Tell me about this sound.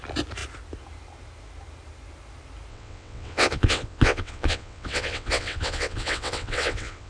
Sound effects > Objects / House appliances
Pencil scribbling/writing words